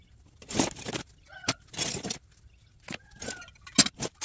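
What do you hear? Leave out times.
Irregular clinks, clicks and clatters of small metal scrap parts and wire being handled, cut and tossed into plastic tubs, with short quiet gaps between.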